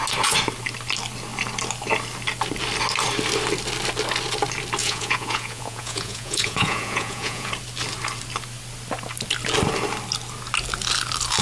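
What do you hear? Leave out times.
Close-miked eating: a person biting and chewing an egg salad sandwich on wheat bread and french fries, with irregular crisp crunches and clicks.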